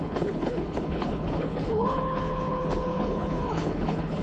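Sri Lankan passenger train running, heard from an open carriage window, its wheels clattering over the rails. About two seconds in, a horn sounds one steady note for under two seconds, starting a little low and dropping off at the end.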